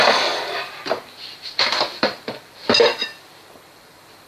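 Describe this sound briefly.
Crockery and cutlery being handled on a kitchen counter: bowls and plates set down and moved, and a fork clinking against them.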